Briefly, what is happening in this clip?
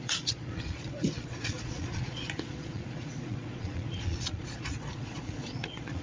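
Disposable diaper being handled and fastened on a baby monkey.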